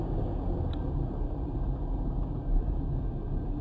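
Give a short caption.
Steady low rumble of a car on the move: engine and road noise as picked up by a dash cam.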